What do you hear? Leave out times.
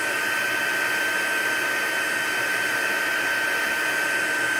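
Handheld craft heat gun blowing steadily, with a constant high whine over its fan noise, as it melts wax into paper.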